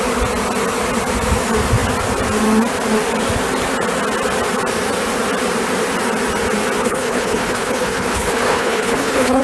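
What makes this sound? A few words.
bees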